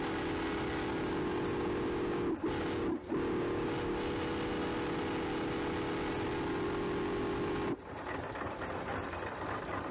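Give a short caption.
Steam whistle on a 1920 Huber steam traction engine blowing a steady, several-note chord in four blasts: two long ones, a short one.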